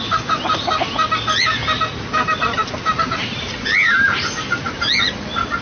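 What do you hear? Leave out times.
Many caged aviary birds, cockatiels among them, chirping and calling over one another in short overlapping calls.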